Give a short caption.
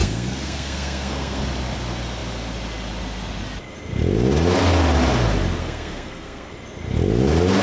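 Suzuki Jimny Sierra (JB43W) 1.3-litre four-cylinder engine breathing through a Monster Sport Type Sp-X aftermarket muffler.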